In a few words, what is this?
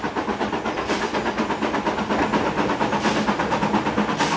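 steam tram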